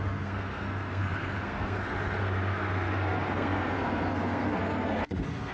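Steady outdoor background noise: a low hum under an even rushing noise, broken by a sharp momentary dropout near the end.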